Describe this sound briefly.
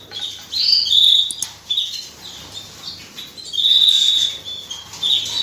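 A flock of domestic canaries flying loose, giving a busy, irregular stream of short high chirps and calls over the flutter of wings.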